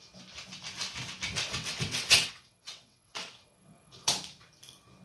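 Metal tweezers scratching and clicking against a plastic blister card of button-cell batteries as an AG10 cell is pried out. A run of small clicks and scratches, with sharper clicks about two and four seconds in.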